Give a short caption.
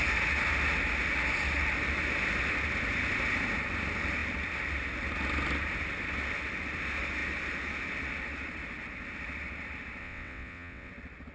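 Suzuki DR-Z single-cylinder motorcycle engine and wind rush, heard from a helmet-mounted camera while riding in traffic.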